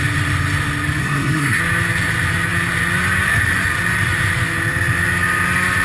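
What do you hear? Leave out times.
Snowmobile running steadily at speed.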